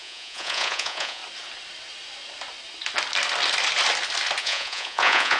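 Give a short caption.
Crinkling and rustling of food packaging being handled.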